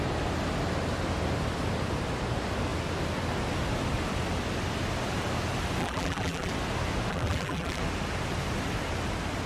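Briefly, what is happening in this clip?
Ocean surf making a steady, even rush, with no single wave breaking out above the rest.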